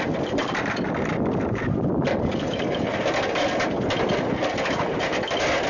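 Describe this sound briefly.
Steady engine noise on an aircraft flight line, with metallic clicks and rattles of cannon cartridges being handled in an ammunition loading tray.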